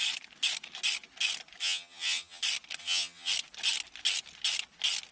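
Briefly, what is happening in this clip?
Hand ratchet clicking as bolts are backed out on a 5.9 Cummins diesel engine. Scattered clicks and short runs come first.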